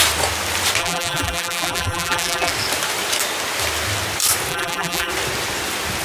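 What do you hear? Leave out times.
Scattered rustles and a few sharp clicks from paper and foil food wrappers being handled as a group eats grilled catfish by hand, over a steady hiss.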